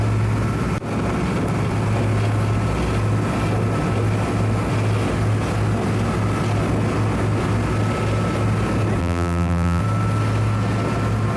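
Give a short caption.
Steady low drone of the Japan Coast Guard patrol vessel Mizuki's engines under way, with a thin constant whine above it and a wash of wind and water noise.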